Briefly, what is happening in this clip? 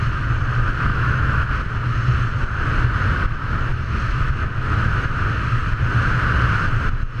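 Wind rushing over an action camera's microphone with skis hissing and scraping over packed snow during a downhill run.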